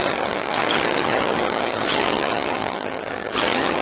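Dense crowd noise in the hall, with three sharp smacks of forearm strikes landing between the wrestlers, roughly a second and a half apart.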